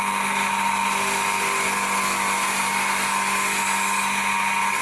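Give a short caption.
Tap water runs and splashes into a container holding the knife parts.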